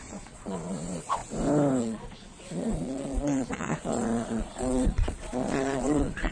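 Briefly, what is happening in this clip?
Miniature pinscher growling while she mouths and tugs a plush toy against a teasing hand.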